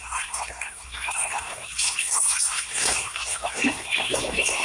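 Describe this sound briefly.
Water trickling and dripping off a fishing net as it is lifted out of a pond: a faint, irregular patter of many small drips falling back into the water.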